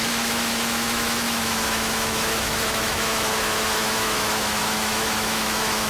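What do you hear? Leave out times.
Onboard sound of a Sebart Pilatus PC-21 RC model airplane in aerobatic flight.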